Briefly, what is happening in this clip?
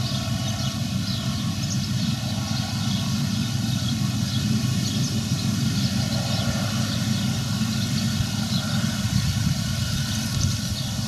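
New Holland combine harvester running steadily while harvesting grain: a constant engine drone together with the threshing machinery.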